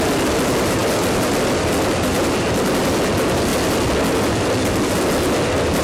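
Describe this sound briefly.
Fireworks crackling and banging without a break, so loud that the recording is overloaded into a steady wall of noise.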